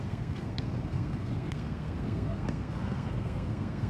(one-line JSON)
{"title": "玫瑰公園, Banqiao Dist., New Taipei City - walking in the Park", "date": "2011-06-22 17:33:00", "description": "walking in the Park, Children Playground, Basketball court\nSony Hi-MD MZ-RH1 +Sony ECM-MS907", "latitude": "25.02", "longitude": "121.46", "altitude": "14", "timezone": "Asia/Taipei"}